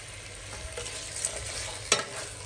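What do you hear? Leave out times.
A metal spoon stirring chunks of meat frying in a stainless steel pot, clinking and scraping against the pot over a steady sizzle.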